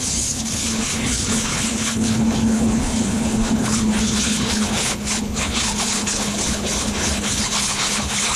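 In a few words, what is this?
water spray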